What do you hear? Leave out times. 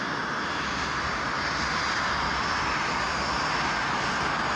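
Airliner passing overhead, its engine roar growing steadily louder and brighter as it draws nearer. A few faint thumps sound over it.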